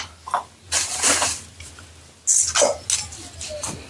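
A small blade cutting and scraping into the wall of a plastic drum around a marked hole. It comes in irregular rasping strokes, with a longer scrape about a second in and the loudest strokes about two and a half seconds in.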